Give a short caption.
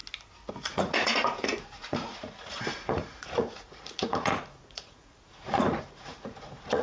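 Irregular knocks and clatter of wooden bass body blanks and metal clamps being handled and set down on a workbench, as the body wings are fitted against a neck-through blank.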